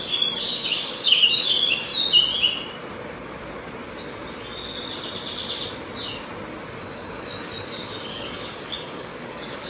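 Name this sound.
bird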